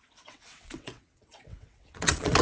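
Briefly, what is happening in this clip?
Someone moving about a small room: footsteps on a wooden floor with irregular knocks, thuds and clicks, including a door being opened.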